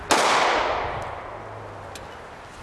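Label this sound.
pistol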